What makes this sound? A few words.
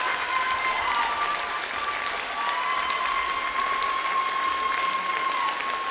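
audience applause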